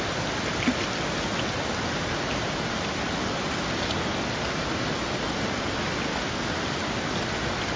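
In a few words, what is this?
rushing water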